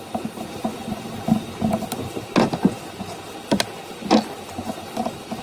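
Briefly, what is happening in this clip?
Irregular light clicks and knocks from a VW Solex 28 PICT-1 carburetor's metal body and parts as it is handled and turned over by hand.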